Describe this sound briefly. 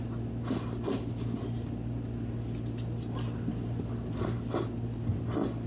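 Scattered soft taps, clicks and rustles of hands handling plastic bottles and bowls on a tabletop while making slime, over a faint steady low hum.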